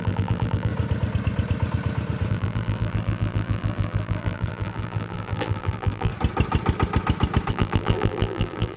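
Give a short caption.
Single-cylinder diesel engine of a công nông three-wheeled farm truck running with a rapid, even beat of firing strokes.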